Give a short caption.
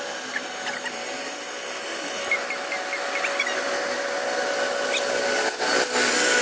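Commuter train pulling in to a stop, its brakes squealing in short high chirps over a steady metallic whine that grows louder as it draws alongside.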